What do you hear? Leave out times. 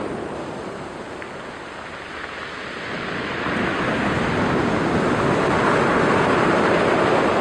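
Surf breaking and washing up over a cobble-and-pebble beach.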